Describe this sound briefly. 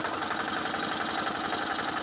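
Single-cylinder water-cooled diesel engine of a generator set running steadily, with a fast, even beat and no change in speed.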